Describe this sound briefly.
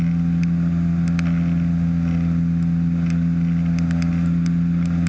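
Ultralight trike's engine and pusher propeller running at steady cruise power in flight: a constant loud drone made of several steady tones, with a light crackle over it.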